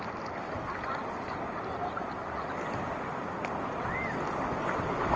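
Rushing river water churning past a wooden river boat's hull, a steady rush that grows louder near the end as the boat enters rapids.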